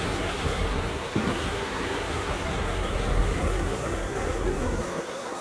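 Wind buffeting the microphone over the steady rush of the sea and a ship's churning wake, with a faint steady hum underneath. The low wind rumble drops away about five seconds in.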